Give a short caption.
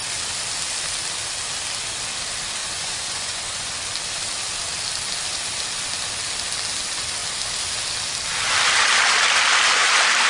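Tomato, raw mango and sweet potato curry simmering in a metal wok, a steady sizzling hiss of the bubbling sauce.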